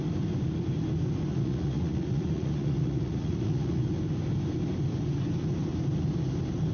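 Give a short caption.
Cabin noise inside a Boeing 757-200 climbing after take-off: a steady low rumble from the jet engines and the airflow over the fuselage, with a faint steady high whine above it.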